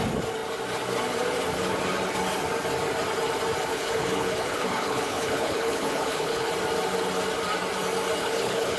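Automatic band saw cutting machine running and slicing a cotton roll into discs: a steady machine hum with the hiss of the blade sawing.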